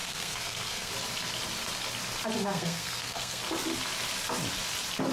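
Food frying in a pan on a gas stove, a steady sizzle, with a spoon stirring in the pan.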